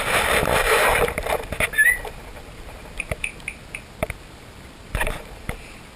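Scuffing and knocking of a GoPro being jostled and shifted on carpet by playing dogs, with one short high squeak partway through and a few sharp taps against the camera afterwards.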